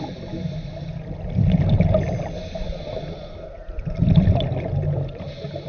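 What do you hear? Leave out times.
Scuba diver breathing through a regulator underwater.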